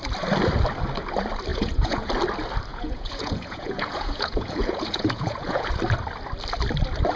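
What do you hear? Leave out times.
Kayak paddles dipping into a slow river, with irregular splashes and water dripping off the blades.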